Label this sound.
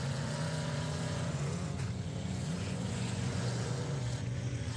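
car engine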